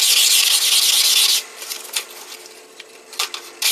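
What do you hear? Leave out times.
Hand polishing of a hard steel Deba knife blade on a whetstone and with sandpaper: repeated back-and-forth scraping strokes of abrasive on steel, in several separate stretches.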